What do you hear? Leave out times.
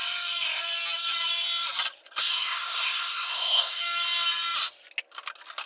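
First a muffled low underwater rumble with a few faint clicks from a spinning outboard propeller.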